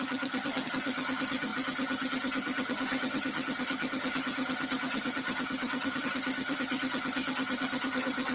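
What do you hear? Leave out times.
Swan SVU-201 belt-driven piston air compressor, powered by a 1 HP electric motor, running steadily with a fast, even chugging beat from its pump.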